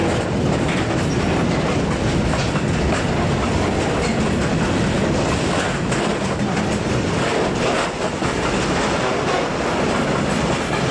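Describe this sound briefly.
Electric-hauled freight train approaching and passing at speed.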